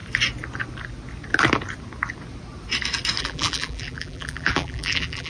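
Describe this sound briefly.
Cat eating dry kibble, faint irregular crunches as it chews.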